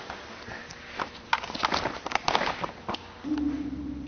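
Camera being picked up and moved by hand: a quick run of irregular clicks and knocks. A steady low hum starts near the end.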